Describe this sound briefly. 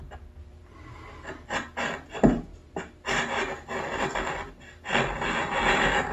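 Bench chisel pared by hand into a wooden timber-frame joint.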